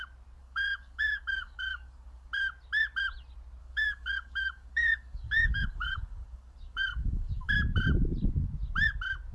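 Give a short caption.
Finger whistling imitating duck calls.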